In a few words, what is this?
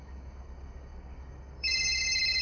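phone ringtone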